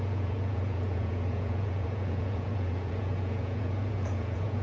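Room tone: a steady low hum with an even hiss over it, unchanging throughout.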